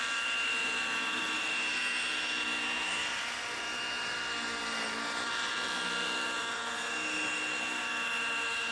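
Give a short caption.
Freya 90 radio-controlled model helicopter flying aerobatics, its .90-size glow engine and rotors running with a steady high whine whose pitch wavers up and down with the manoeuvres.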